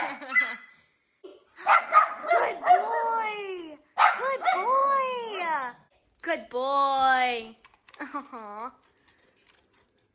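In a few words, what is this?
dog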